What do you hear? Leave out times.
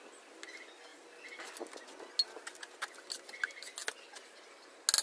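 Bricklaying: mortar scraped and spread with a trowel and hollow clay bricks set and tapped into place, making quick scrapes and clicks.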